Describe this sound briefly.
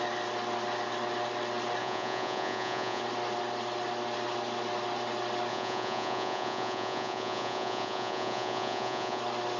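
Metal lathe running at a steady speed with a constant gear whine, while a homemade cone-cutting attachment takes a slow finishing pass on spinning aluminium round stock.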